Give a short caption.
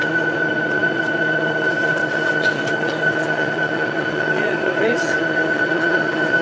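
Steady mechanical drone with a constant high whine, heard from inside an airliner's cabin while a de-icing truck sprays fluid over the wing.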